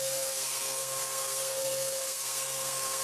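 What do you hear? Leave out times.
CNC milling machine end mill cutting a circular pocket into a metal plate by circular interpolation: a steady high-pitched cutting whine over a hiss.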